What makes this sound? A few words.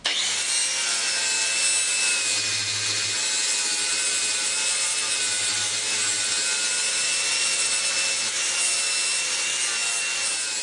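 hacksaw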